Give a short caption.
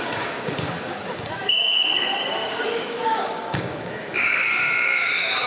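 Indoor volleyball play in a reverberant gymnasium: the ball struck and landing on the hardwood court, players and spectators shouting, with several short high-pitched tones.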